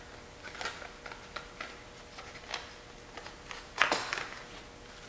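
Handling sounds of a paper target card being fitted into the slot of a Laser Ammo IMTTS target base unit: light scattered taps and rustles, with a louder brief scraping rustle about three and a half seconds in as the card slides into the slot.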